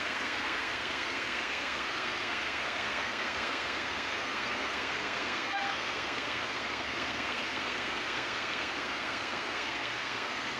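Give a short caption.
Steady, even hiss of heavy rain and rushing floodwater on a flooded street.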